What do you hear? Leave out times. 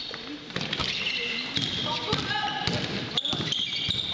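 A basketball bouncing and hitting the hard floor of a sports hall during a game, with players' voices calling out, echoing in the hall. The sharp knocks come irregularly.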